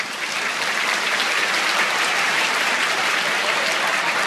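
Audience applauding: clapping swells in just after the start and then holds steady.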